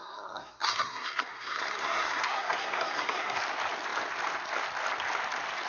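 Audience applause, made of many hands clapping, that breaks out suddenly about a second in and keeps going steadily.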